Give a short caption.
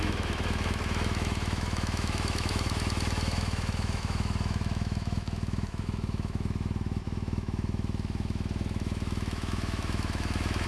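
A 2016 BMW R1200GS's liquid-cooled boxer twin idles steadily through its stock exhaust.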